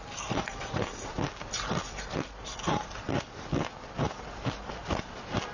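Crushed ice crunching as it is chewed, a steady run of sharp crunches a little over two a second.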